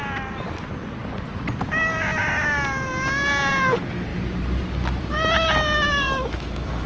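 An orange-and-white cat meowing three times while being stroked: a short call, then two longer drawn-out meows, each sliding down in pitch at the end.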